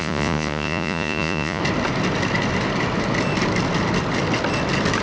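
Unitree A1 quadruped robot dogs walking on stone paving: a steady whir from their leg motors, light foot taps, and a thin high tone briefly about a second in.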